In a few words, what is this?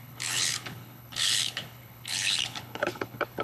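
ratchet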